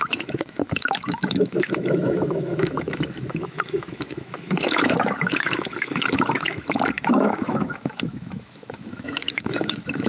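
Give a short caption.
Water sloshing and gurgling around a speargun-mounted camera as the diver swims just under the surface, in irregular surges.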